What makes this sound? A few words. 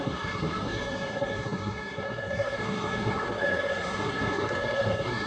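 siren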